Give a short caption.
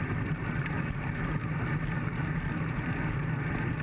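Steady rush of wind and road rumble picked up by a handlebar-mounted action camera on a moving road bike over rough pavement, with a few brief knocks from bumps in the road.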